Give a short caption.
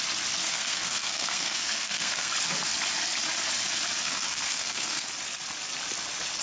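Flour-dredged river fish, perch among them, frying in hot oil in a pan: a hissing sizzle with crackling pops.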